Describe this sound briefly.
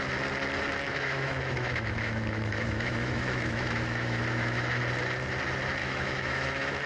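Racing grass kart's small engine running hard, heard on board, its pitch dipping and climbing again several times with the throttle.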